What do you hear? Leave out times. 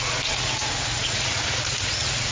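Steady low rumble of wind on the microphone, with scattered small clicks and ticks and a thin steady high whine.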